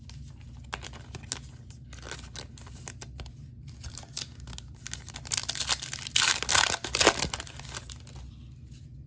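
A foil-wrapped trading card pack being torn open, its wrapper crinkling loudly a little past the middle for two to three seconds.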